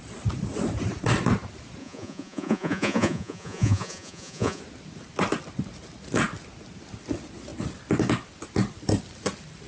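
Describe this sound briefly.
Irregular clicks, taps and soft rustling of close handling.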